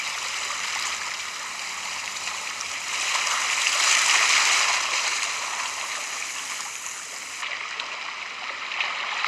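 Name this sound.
stream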